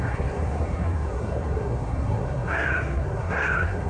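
Crow cawing: two loud caws with falling pitch about three and three and a half seconds in, and a faint call near the start, over a low steady rumble.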